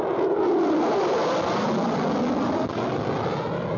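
F-22 Raptor fighter jet passing low overhead, its twin turbofan engines giving loud jet noise. The tone falls in pitch over the first couple of seconds as the jet passes and goes away.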